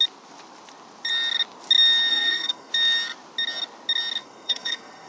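Handheld metal-detecting pinpointer probe beeping in short, uneven bursts of a steady high tone as it is worked through the soil of a dug hole, signalling buried metal close to its tip.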